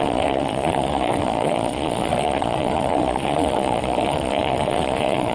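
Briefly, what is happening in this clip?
Bicycle tyres rolling over a gravel track: a steady rough crunching with many small irregular crackles and rattles.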